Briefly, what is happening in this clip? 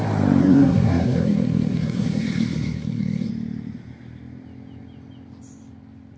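A motor vehicle passing by on the road.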